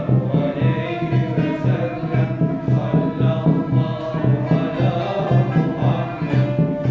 Istanbul, Muammer Karaca Theater, Sufi Group of Istanbul Galata Mevlevileri
Beyoğlu/Istanbul Province, Turkey, 8 October 2009, 14:48